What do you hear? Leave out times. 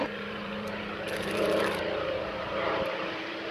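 Douglas AD-5W Skyraider's Wright R-3350 radial engine and propeller droning through a low flypast.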